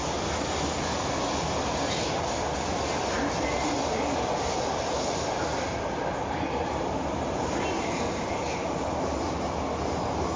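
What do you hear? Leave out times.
Brussels metro train heard from inside the passenger car: a steady rumble of the wheels on the rails.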